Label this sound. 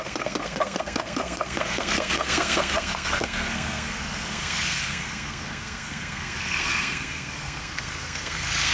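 knife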